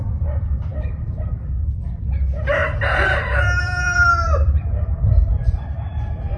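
A rooster crowing once: a single call of about two seconds, starting nearly two and a half seconds in, harsh at first, then a held pitch that drops at the end.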